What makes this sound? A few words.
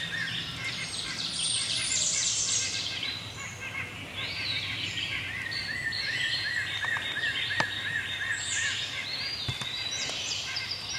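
songbird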